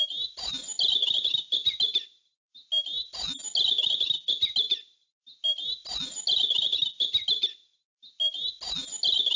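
European robin vocalizing: the same short high-pitched phrase repeated four times, about every three seconds.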